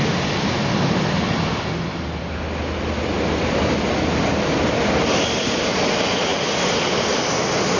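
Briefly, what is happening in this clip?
Passenger train rolling past close by on the rails.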